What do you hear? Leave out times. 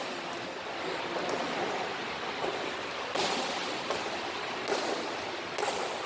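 Foot repeatedly slapping a taekwondo kick paddle in a speed-kicking drill.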